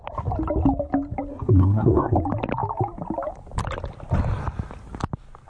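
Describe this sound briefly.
River water sloshing and gurgling against a camera at the water line.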